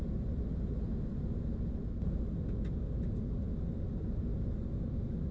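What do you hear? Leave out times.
Cockpit noise of a Boeing 737: a steady low rumble of airflow and engines.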